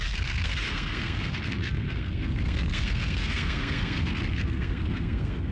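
A loud, steady rushing noise with a deep rumble underneath.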